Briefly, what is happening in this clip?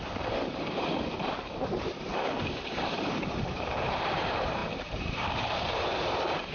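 Wind buffeting the microphone in rising and falling surges, a rushing noise with no steady tone.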